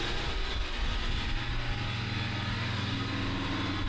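Twin 420-horsepower Caterpillar diesels of a 43-foot sportfishing boat running hard at planing speed: a steady deep drone under the rush of wind and churning wake water.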